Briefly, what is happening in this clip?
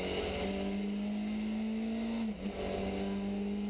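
Ford Escort Mk2 rally car's 2.4-litre Pinto four-cylinder engine running hard under full load, heard from inside the cabin. It is held at high revs for long stretches, and its pitch dips sharply and climbs back several times.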